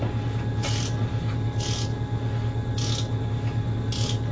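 A ratchet turning a V8 engine's crankshaft over by hand to the next check point, clicking in five short bursts about once a second, over a steady low hum.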